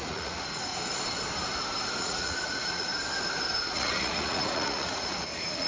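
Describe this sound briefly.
Electric multiple-unit trains passing close by.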